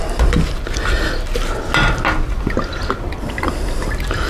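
Kitchen handling clatter as cooking oil is got out and put on a raw whole chicken on a baking tray: a few small clicks and clinks, with one sharp clack about two seconds in and another just after.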